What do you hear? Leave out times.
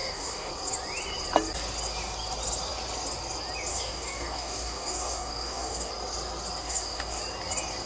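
Meadow insects chirping continuously: a high, steady trill with a quick, evenly repeating pulse, under a faint low hum.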